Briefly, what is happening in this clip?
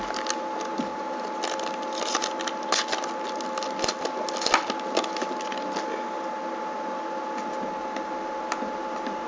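Trading cards being handled on a table: soft rustling and light snaps as they are shuffled and flipped.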